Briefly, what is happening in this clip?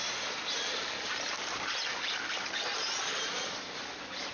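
Radio-controlled buggy driving across a grass lawn.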